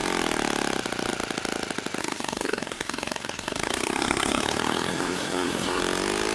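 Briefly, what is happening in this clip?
Saito FA-40 four-stroke glow engine swinging an 11x6 propeller on a test stand, running steadily at high speed.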